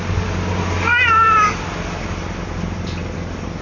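A domestic cat meowing once, about a second in: one short call that rises slightly in pitch, then falls away.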